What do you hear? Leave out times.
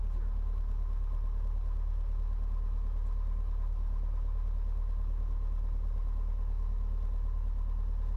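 Piper PA-28-140 Cherokee's four-cylinder Lycoming piston engine idling steadily with the aircraft at a standstill, heard from inside the cabin as an even, deep drone.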